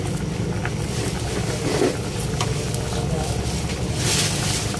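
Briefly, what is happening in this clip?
Vegetables boiling in a stainless steel pot, bubbling steadily over a constant low hum.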